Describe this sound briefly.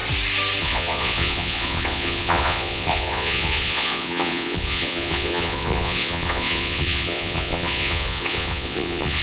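Chicken wings sizzling in a hot wok, stirred and turned with a wooden spatula that scrapes across the pan over and over.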